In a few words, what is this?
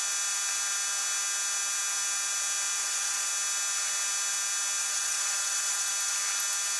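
electrical hum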